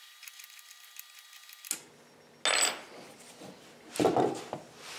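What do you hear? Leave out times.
Small metal clicks of a 7mm wrench working the trigger valve fitting on a pneumatic finish nailer.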